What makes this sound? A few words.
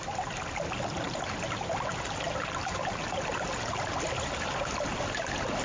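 water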